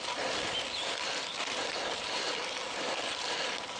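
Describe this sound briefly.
Bicycle tyres rolling slowly uphill on a gravel road.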